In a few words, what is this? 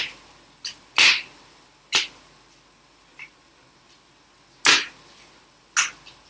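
slime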